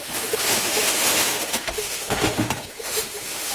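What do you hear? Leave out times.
Caged lovebirds calling and chattering.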